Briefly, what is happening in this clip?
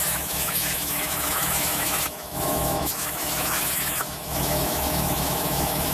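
CNC plasma torch cutting 14-gauge hot-rolled steel sheet.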